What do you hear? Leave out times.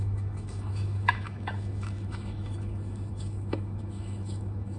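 A few light clicks and taps of hands kneading sticky sesame-jaggery paste against a stainless steel bowl, over a steady low hum.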